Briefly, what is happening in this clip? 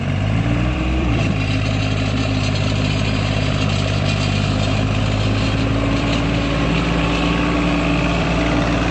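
Deutz-Fahr Agrolux 50 tractor's diesel engine working under load as the 4wd tractor pushes through deep mud. It runs steadily.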